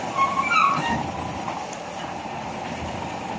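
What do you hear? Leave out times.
Hino 700 tractor truck's diesel engine running while it maneuvers a loaded container trailer at low speed.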